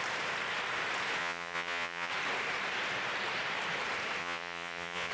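A large audience applauding steadily, the clapping thinning slightly near the end.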